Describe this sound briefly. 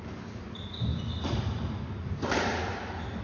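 Squash rally.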